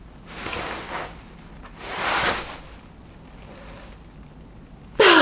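Two soft rushing sounds about a second apart, then a sudden loud vocal outburst from a man near the end, its pitch falling.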